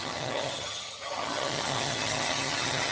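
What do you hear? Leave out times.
Angle grinder with a cut-off disc cutting steel, the steady cutting noise breaking off briefly a few times.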